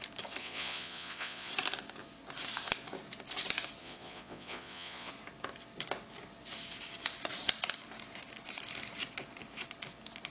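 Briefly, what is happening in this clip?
A sheet of paper being folded and creased by hand: irregular crinkling and rustling, with sharp crackles as the folds are pressed flat.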